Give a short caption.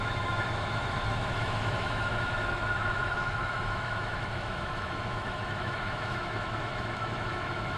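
Chinese all-in-one 8 kW diesel parking heater running steadily while warming up, its blower fan whining over a low burner rumble as it pushes warm air out of the outlets. Not real quiet.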